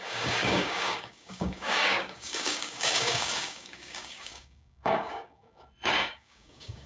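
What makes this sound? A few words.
plastic bag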